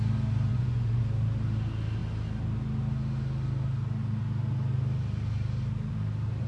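A steady low mechanical hum, as from a running motor, holding one pitch at an even level.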